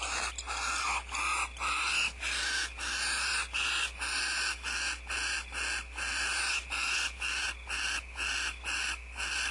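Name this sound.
owl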